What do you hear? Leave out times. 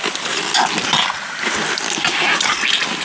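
Rubber boots stepping through deep, sticky wet clay mud: wet squelching and sucking as the boots sink in and pull free, with scattered clicks and short rubber squeaks.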